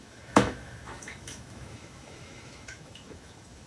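A sharp click about half a second in, then faint squishes and drips from hands rummaging through a container of frozen mice thawing in water.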